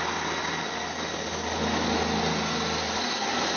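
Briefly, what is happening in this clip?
Class 158 diesel multiple unit coming into the platform and pulling away. Its diesel engines and wheels on the rails grow steadily louder, with thin squealing tones over the top.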